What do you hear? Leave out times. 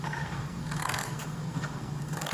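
Scissors cutting watercolor paper: a handful of short, irregular snips, faint and spread through the moment.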